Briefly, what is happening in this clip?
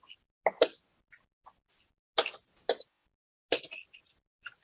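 Computer keyboard typing: faint, irregular key clicks as a sentence is typed.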